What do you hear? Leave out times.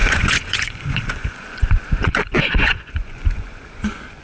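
Seawater sloshing and splashing close against a waterproof action-camera housing held at the waterline while a wading angler is pulled through the surf.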